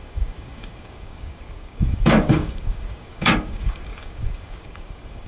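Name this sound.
firewood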